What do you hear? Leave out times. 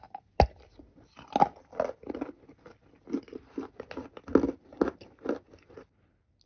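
Close-up crunching and chewing of a chalk block coated in a wet paste.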